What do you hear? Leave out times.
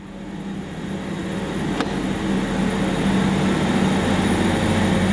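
Yellow NS DM '90 diesel multiple unit at a station platform.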